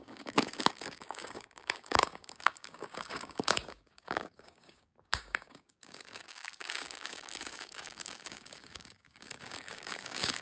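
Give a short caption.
Thin plastic wrapper being peeled and torn off a plastic surprise egg, in sharp crackles and clicks.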